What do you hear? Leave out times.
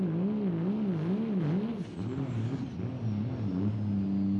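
Dodge Ram pickup's Cummins turbo-diesel pulling a sled at full throttle.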